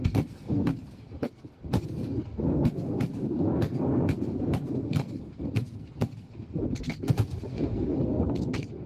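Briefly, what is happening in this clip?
Daytime aerial fireworks going off.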